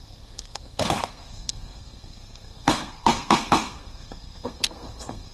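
A run of sharp knocks or bangs over a steady high hiss. There is one longer crash a little over half a second in, then four quick sharp bangs in about a second, starting a little past two and a half seconds in, and a single click a second later.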